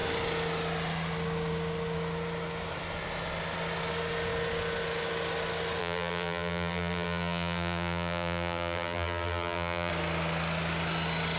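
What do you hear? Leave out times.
Engine of a Ventrac 4500-series compact tractor running steadily at working speed while its front blade pushes snow, with a few slight dips in its steady hum.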